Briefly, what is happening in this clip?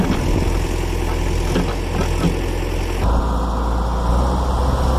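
John Deere 310SE backhoe's diesel engine running while the machine backfills the trench with its buckets.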